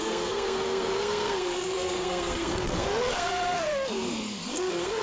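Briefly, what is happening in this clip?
Brushless motors and propellers of a ZMR250-type racing quadcopter in flight, heard from its onboard camera: a loud whine that rises and falls with the throttle.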